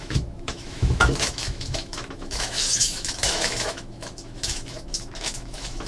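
Silver foil wrappers of 2013-14 SP Authentic basketball card packs crinkling and rustling in the hands as a pack is picked up and opened, with short taps and slides of cards. The crinkling is loudest around the middle.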